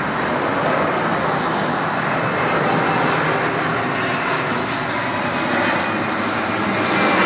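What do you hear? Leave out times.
Airbus A320-233 airliner with IAE V2500 turbofans flying low overhead on approach to land.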